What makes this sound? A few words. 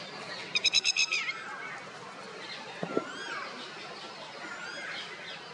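lapwing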